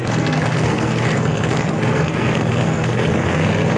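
Car engine running steadily, with a low, even note that starts to rise in pitch right at the end.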